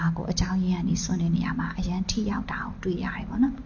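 Speech: a woman talking into a handheld microphone.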